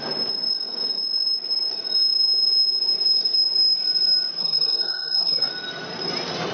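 Sunderland Corporation Tramways No.16 double-deck tram's steel wheels squealing on curved track as it passes: one long, steady high-pitched squeal that fades out near the end.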